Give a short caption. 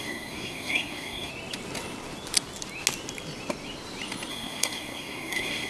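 Swiss Army knife blade cutting into a wooden spoon blank.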